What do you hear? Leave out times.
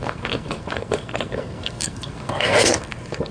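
Close-miked biting and chewing of sauced Korean fried chicken (yangnyeom chicken), with irregular crunches of the fried coating.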